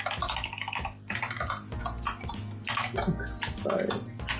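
Typing on a computer keyboard: an irregular run of keystroke clicks as a line of code is typed.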